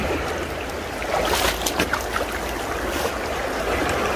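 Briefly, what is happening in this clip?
Shallow creek water running steadily over rocks.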